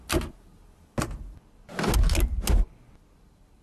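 Hard plastic clicks and clunks from a Dyson cordless stick vacuum being handled: a sharp click, another about a second later, then a few louder clunks between two and three seconds in.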